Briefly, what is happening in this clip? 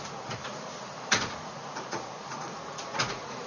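Damp cloth wiping the glass of a PVC balcony door, giving a string of short, irregular squeaks and soft knocks against the pane and frame.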